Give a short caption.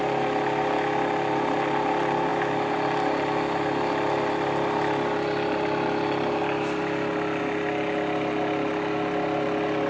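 Bedini-style pulse motor driving a small AC generator, running steadily with a whir and humming tones over a fast, regular pulsing.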